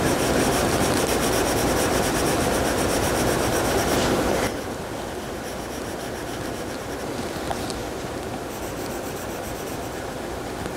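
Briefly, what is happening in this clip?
Stylus tip scratching and rubbing across a tablet's glass screen during shading strokes.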